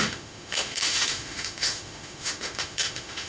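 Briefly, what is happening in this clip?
Plastic wrapper being peeled off a plastic toy surprise egg by hand: several sharp, irregular crinkles and clicks.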